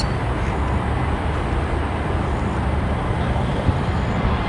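Steady low rumble of jet airliner engines at an airport, heard from a distance. A bird chirps briefly at the very start.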